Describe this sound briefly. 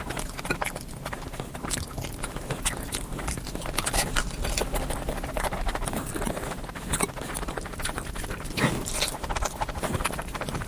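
Close-miked ASMR eating sounds: irregular chewing and biting with many small mouth clicks.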